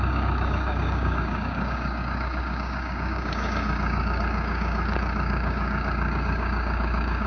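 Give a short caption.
Mobile crane's diesel engine running steadily while the crane holds a lifted water tank, with a few brief knocks along the way.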